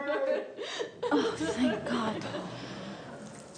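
Wordless human vocal sounds: several short, pitched, emotional vocalisations packed into the first two and a half seconds, then quieter.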